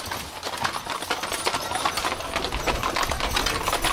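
Mule hooves clip-clopping irregularly on a paved road as a team pulls a wagon at a walk. A low rumble joins about three seconds in.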